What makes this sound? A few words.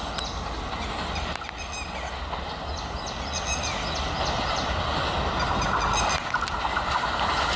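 diesel train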